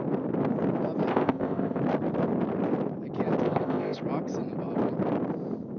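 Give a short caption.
Wind buffeting the camera microphone, a loud, rough, uneven rumble.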